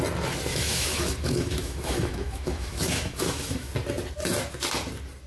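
Cardboard shipping box being opened by hand: its flaps and packing tape tearing and scraping, with several sharp knocks of the cardboard.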